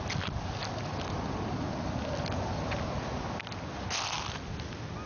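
Sneakered footsteps on a concrete path, with scattered sharp scuffs and clicks and a brief rustle about four seconds in, over a steady low rumble of wind on the microphone.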